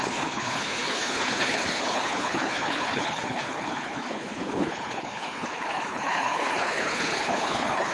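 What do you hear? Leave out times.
City buses and other road traffic driving past, engines running and tyres hissing on the wet road. The sound swells several times as vehicles go by.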